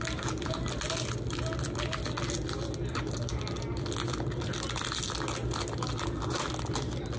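Foil booster-pack wrappers crinkling and trading cards being handled: an irregular run of crackles and flicks.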